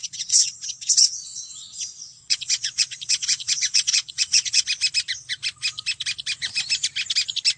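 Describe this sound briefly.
Female olive-backed sunbird calling.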